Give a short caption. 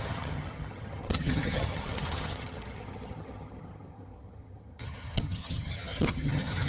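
Raccoon Fireworks Ghostscular 60 g reloadable aerial shells firing.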